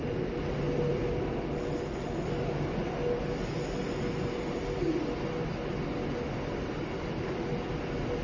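Avanti West Coast passenger train rolling slowly along the platform: a steady rumble of wheels and running gear with a constant hum.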